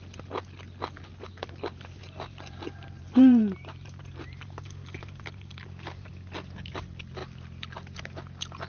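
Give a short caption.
Close-up wet chewing and mouth clicks of a person eating raw beef with a spoon.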